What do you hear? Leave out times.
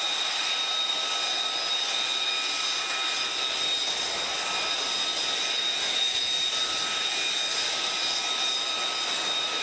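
An F-35B's Pratt & Whitney F135 jet engine running: a steady high whine of several tones over a rush of noise.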